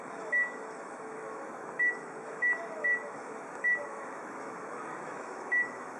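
Photocopier touchscreen beeping at each button press: six short, identical high beeps at uneven intervals over a steady hum.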